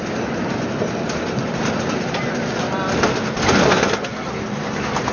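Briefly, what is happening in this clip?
Inside a moving bus.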